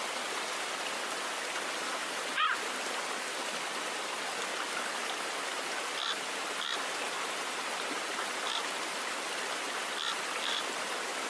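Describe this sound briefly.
Steady rush of a stream. Over it come a dozen short, high chirps: a few scattered ones.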